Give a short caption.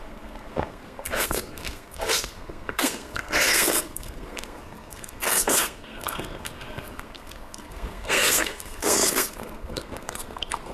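Close-miked eating of creamy durian flesh: wet bites, smacking and chewing in irregular bursts.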